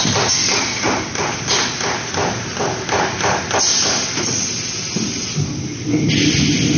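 Toilet-paper rewinding machine running: a run of rhythmic knocks about three a second, then two loud bursts of hissing air about four and six seconds in, while a finished paper log is released.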